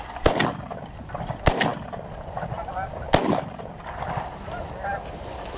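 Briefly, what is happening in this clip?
A flock of Canada geese honking loudly as they flush.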